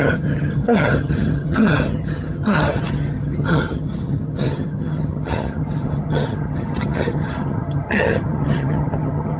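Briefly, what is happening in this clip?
A man gasping and grunting hard with strain, each breath a short burst that drops in pitch.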